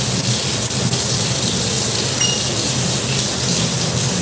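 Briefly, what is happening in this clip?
Steady, even rushing noise in a kitchen, with no distinct strokes or changes.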